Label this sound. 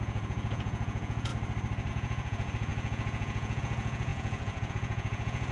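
sawmill engine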